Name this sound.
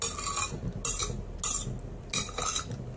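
spoon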